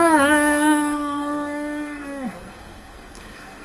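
A man's voice singing one long held note into a microphone, with a small dip in pitch early on. The note falls away in pitch and stops about two and a half seconds in.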